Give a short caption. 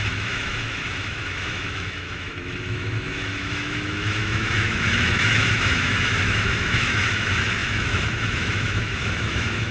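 Sport motorcycle riding at road speed, heavy wind rush on the camera's microphone over an engine note that rises and falls.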